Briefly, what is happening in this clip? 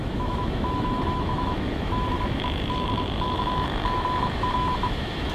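Radio transmitter sending an SOS in Morse code: steady beeps at one pitch, in short and long pulses, over a constant hiss.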